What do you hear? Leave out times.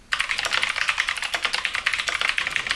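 Typing on a computer keyboard.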